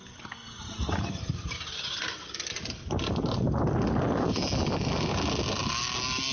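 Pocket bike's small engine growing loud as the bike comes past close by. Near the end the engine revs up, its pitch rising as it accelerates out of the corner.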